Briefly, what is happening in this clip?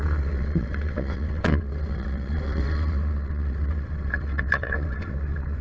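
Off-road vehicle engine idling with a steady low throb.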